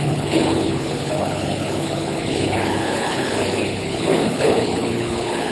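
Radio-controlled race trucks running laps on an indoor dirt track, with a steady mixed running noise in a large hall.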